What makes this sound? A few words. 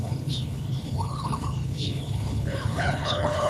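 rooster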